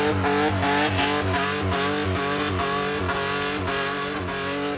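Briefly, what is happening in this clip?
Nissan 4x4's engine held at high revs while drifting, the revs wavering rapidly, over the screech of spinning tyres.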